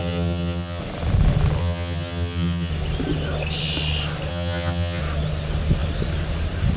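Breeze buffeting the microphone as a steady low rumble, gusting louder about one and a half seconds in. A few faint high bird calls sound over it: short downward whistles and a brief buzzy call.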